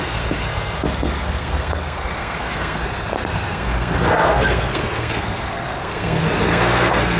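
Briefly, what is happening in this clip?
Škoda Octavia.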